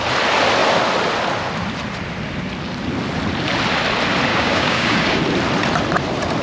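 Sea waves breaking and washing on the shore, swelling twice a few seconds apart, with wind on the microphone. A few light clicks near the end.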